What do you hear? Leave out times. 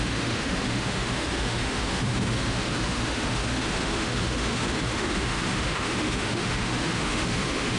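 Steady rain-like hiss of several N-gauge model trains running on the layout's tracks, wheels and small motors together.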